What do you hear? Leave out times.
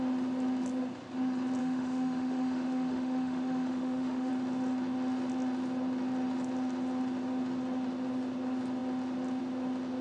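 Metal lathe parting off a metal pin, the parting tool and work giving a loud steady hum with overtones.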